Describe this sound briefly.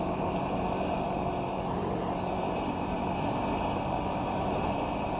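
Yamaha YFZ450R's single-cylinder four-stroke engine running under way on a test ride, its throttle position sensor just adjusted to cure a low-throttle bog.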